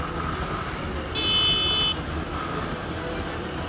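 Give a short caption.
Motorcycle running at speed, with a steady engine drone and road and wind noise.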